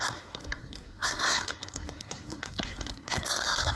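Ferro rod being scraped with a striker to throw sparks onto a fire-starting cube: two rasping scrapes, about a second in and again near the end, with a few small clicks between.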